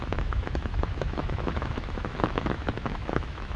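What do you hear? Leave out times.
Steady rain falling on an umbrella held overhead, with many sharp drop ticks scattered through it, over a low wind rumble on the microphones.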